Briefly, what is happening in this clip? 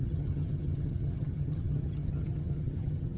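Cabin noise of an Airbus A330-300 on its landing roll: a loud, steady, deep rumble of the Rolls-Royce Trent 700 engines and the wheels on the runway.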